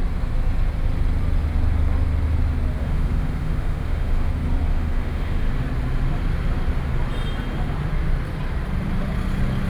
Zhonghua Rd., Hualien City - walking on the Road
walking on the Road, Various shops voices, Tourists, Traffic Sound
Hualien County, Taiwan, 28 August 2014, 20:04